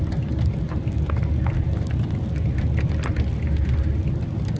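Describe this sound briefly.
Wind buffeting the microphone as a steady low rumble, with scattered light ticks.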